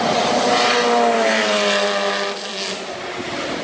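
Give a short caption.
Race car engine under hard acceleration.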